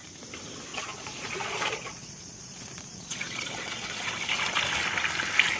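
Water poured from a plastic dipper into the plastic tank of a Solo 425 knapsack sprayer, filling it: a short pour, a brief pause, then a longer, louder pour from about halfway.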